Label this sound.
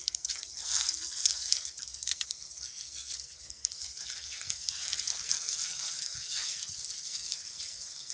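leaves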